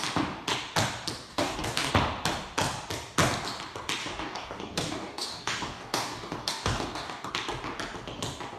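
Tap shoes striking a wooden studio floor in a tap-dance sequence: a run of sharp clicks, several a second, in an uneven syncopated rhythm.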